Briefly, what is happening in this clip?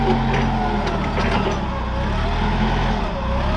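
Clark forklift's engine running and being throttled up and down as it manoeuvres.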